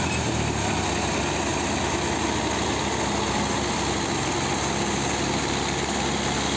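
Diesel engines of a Solis 5015 and a Mahindra 555 tractor running under load as they pull against each other in a tug-of-war chained together. The engine note drops a little at the start, then holds steady.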